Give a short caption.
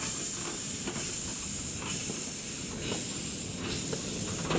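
Miniature steam locomotive pulling away with its cylinder drain cocks open: a loud, steady hiss of escaping steam, cut by regular exhaust beats.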